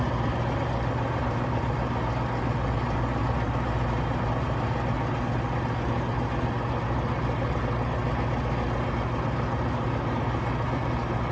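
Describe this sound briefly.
Frigidaire front-loading washing machine on its final spin cycle, the drum spinning at a steady speed with an even motor hum and whir.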